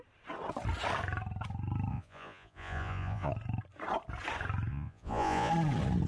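A series of deep animal roars and growls broken by short pauses, the loudest and longest about five and a half seconds in, falling in pitch.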